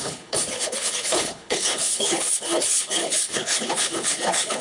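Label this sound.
file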